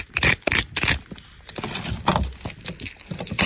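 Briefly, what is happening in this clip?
Digging in a hard, dry dirt bank: rapid scraping and chipping strokes with loose soil crumbling away.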